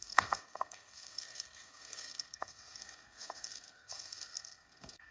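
Dry loose black tea leaves poured into a glass teapot, pattering and rattling onto the glass and the petals inside, with a few sharp clicks near the start.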